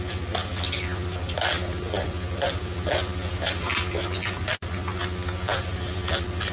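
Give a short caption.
A person chewing food with many short, wet mouth clicks scattered throughout, over a steady low hum.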